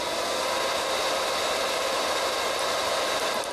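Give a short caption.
An electric auxiliary car fan heater switched by remote: a click.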